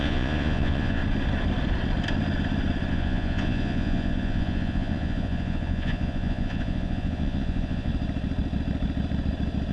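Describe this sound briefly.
1991 Yamaha Virago 750 V-twin, converted to a single carburettor and running poorly, under way on the road.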